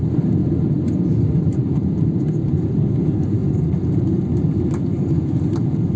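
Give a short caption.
Cabin noise of a Boeing 777-300ER rolling out on the runway just after landing: a steady deep rumble of engines and wheels that slowly dies down as the airliner slows, with a few faint clicks.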